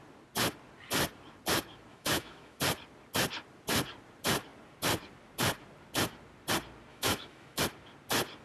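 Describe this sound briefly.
Kapalabhati (skull-shining breath).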